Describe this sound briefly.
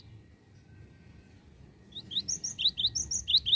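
A cinereous tit (gelatik batu) singing.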